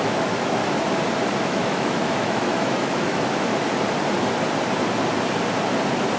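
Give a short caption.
Seibu Shinjuku Line limited express train pulling slowly into a stub-end terminus platform: a steady rumble of wheels and running gear.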